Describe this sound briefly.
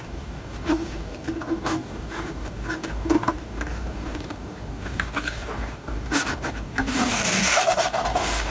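Paper and card packaging rubbing and rustling as an art print is handled and slid out.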